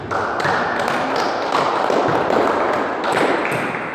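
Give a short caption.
Table tennis ball clicking off paddles and table in rallies, as a run of short sharp ticks, with two long stretches of louder voices and noise from the hall.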